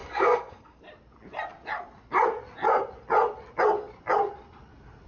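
A dog barking in a run of short barks, roughly two a second. There are a couple of barks, a pause of about a second, then a longer string that stops shortly before the end.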